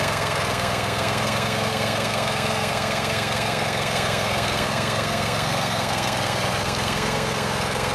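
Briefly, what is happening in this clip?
Allis-Chalmers B12 garden tractor's 12 hp Briggs & Stratton engine running steadily under load as it pulls a cultivator through garden soil, its note wavering slightly with the load.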